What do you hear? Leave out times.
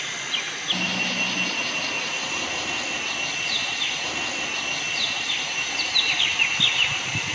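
Forest ambience: a steady, high insect drone.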